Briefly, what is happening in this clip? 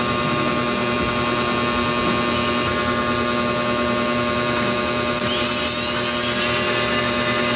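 Steady electrical mains hum, with a few small clicks and several stretches of scratchy rubbing noise from hands working on the laptop as its battery is being removed.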